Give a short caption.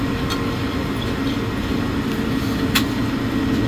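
Cabin noise of an Airbus A220-300 taxiing onto the runway: a steady rumble and low hum from its Pratt & Whitney geared turbofan engines and the rolling airframe, with a faint high whine that slowly falls in pitch.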